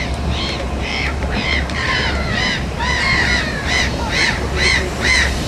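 A bird calling over and over, about two calls a second, each a short rising-and-falling note; the calls get louder over the last two seconds.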